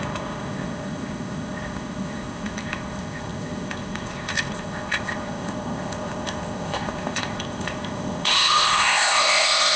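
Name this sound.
rotary tool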